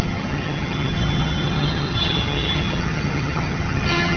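A low, fluttering rumble throughout, with a brief faint higher-pitched tone a little before the end.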